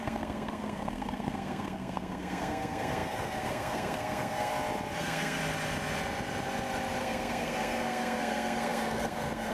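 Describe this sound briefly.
Yamaha R1 (2015) crossplane inline-four engine running under way, with wind rush.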